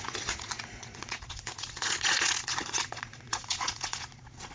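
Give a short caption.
Foil trading-card pack wrapper being torn open and crumpled by hand, crinkling in several bouts.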